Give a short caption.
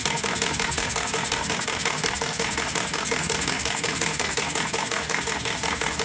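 Sisma BKF/XL laser bismark chain-making machine running, its mechanism cycling in a fast, even rhythm of mechanical strokes as it forms chain.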